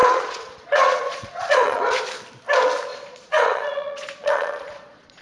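A dog barking over and over, about seven barks a little under a second apart, stopping near the end.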